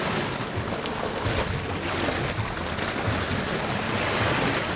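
Small sea waves washing against shoreline rocks, with splashing as a person wades out through the shallows.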